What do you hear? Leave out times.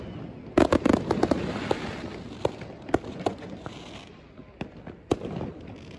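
Aerial fireworks display going off overhead.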